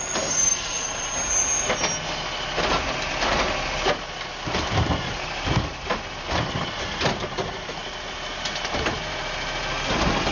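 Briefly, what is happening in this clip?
Peterbilt 320 garbage truck with a DaDee Scorpion automated side-loader, running at the curb while its arm grabs a cart, lifts and dumps it, and sets it back down. The dump brings repeated clunks and bangs of the cart and arm over the engine.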